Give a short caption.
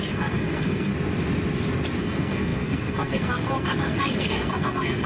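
Airbus A350-900 cabin at the gate: a steady rush of ventilation air with a constant hum, under faint overlapping chatter of passengers talking.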